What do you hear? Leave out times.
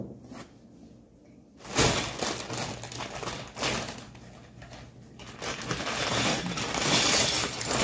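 Clear plastic bag of Lego pieces crinkling as it is opened and handled, with small plastic bricks clicking and rattling onto a hard countertop.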